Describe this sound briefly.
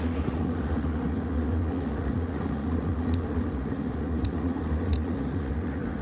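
Steady wind and road rumble from a moving road bicycle, with several oncoming cars passing in the other lane. Each pass swells up and fades.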